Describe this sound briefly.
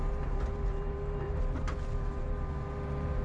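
Hitachi Zaxis 48U mini excavator running steadily while the boom and bucket work soil.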